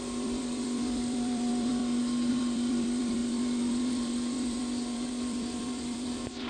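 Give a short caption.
Vacuum tumbler running.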